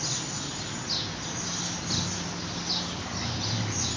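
A bird calling over and over, a short high note about once a second, over steady outdoor background hiss.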